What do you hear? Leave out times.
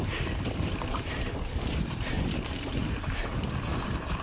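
Riding noise from a 2018 Giant Stance 2 mountain bike on a dirt trail: wind buffeting the microphone over tyre noise and the bike rattling.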